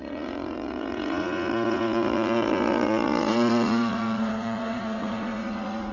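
DLE-35 single-cylinder two-stroke gasoline engine of a Raven 73 RC aerobatic plane in flight. The engine note swells in just after the start and steps up in pitch twice, about a second in and again near three and a half seconds in. It is loudest around two and a half to three and a half seconds in, then holds steady.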